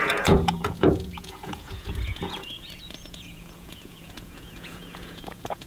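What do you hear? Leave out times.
A few knocks of a can on a truck's ribbed tailgate.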